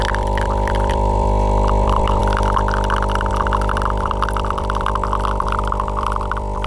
Sound effects > Objects / House appliances
Nespresso machine making coffee